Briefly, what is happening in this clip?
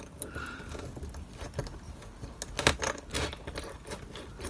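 A pin vice (small hand drill) twisted into a grassed model railway embankment beside a steel rule: a faint run of scratching and small metallic clicks.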